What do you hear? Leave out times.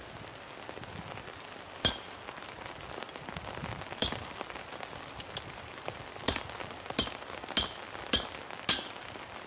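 Hammer blows on a steel punch driving a hole through a steel bar laid on a stone. Each blow is a sharp metallic clink with a short ring. There are seven spaced blows.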